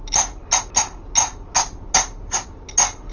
Sound effects > Objects / House appliances
CHAINMvmt-Blue Snowball Microphone, CU Chains, Jumping Out of Ceramic Bowl Nicholas Judy TDC
Chain jumps out of a ceramic bowl.